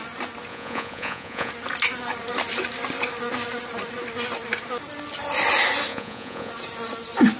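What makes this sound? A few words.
fly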